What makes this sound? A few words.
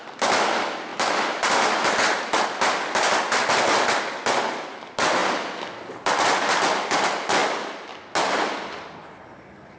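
firecracker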